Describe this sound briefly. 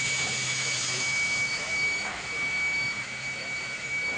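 A Victorian Railways R class steam locomotive letting off steam on the turntable.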